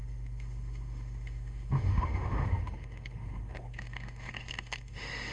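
Scuba regulator breathing underwater over a steady low hum. About one and a half seconds in, an exhale sends out a rumbling gush of bubbles for about a second, followed by crackling and popping as they rise. Near the end comes the short hiss of the next inhale.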